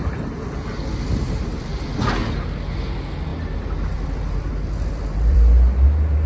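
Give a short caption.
Low, steady rumble of street traffic and heavy diesel snow-removal machinery.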